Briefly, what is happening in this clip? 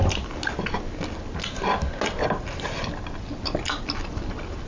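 People chewing and crunching food, with wet mouth sounds and a steady scatter of short clicks and taps.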